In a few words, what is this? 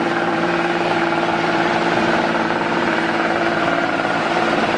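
boat engine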